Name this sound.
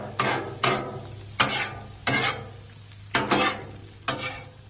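spatula on griddle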